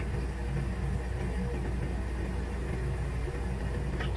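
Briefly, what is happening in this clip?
Steady low hum with a faint hiss of tap water refilling the aquarium through a Python water-changer hose, and a couple of faint clicks.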